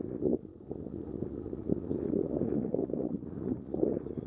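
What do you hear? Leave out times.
Wind buffeting the microphone of a motorcycle-mounted camera while riding, with the motorcycle's engine running steadily underneath.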